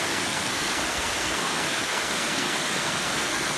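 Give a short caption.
Water from a small waterfall rushing and splashing down a rocky cascade into a pool, a steady, even rush that does not change.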